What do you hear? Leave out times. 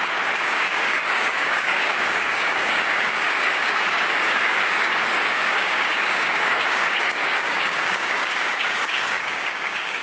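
Concert hall audience applauding steadily as performers walk on stage.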